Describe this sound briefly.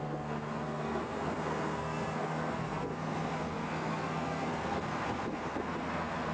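1959 Mercedes-Benz 190SL's 1.9-litre four-cylinder engine running steadily as the car cruises at about 50 mph, with wind and road noise around it.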